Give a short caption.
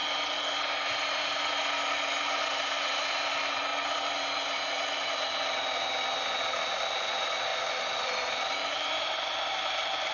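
Sieg 7x14 mini lathe with a brushless motor running steadily, with a high whine and several steady tones, while a center drill bores into the hub of a spinning brass flywheel.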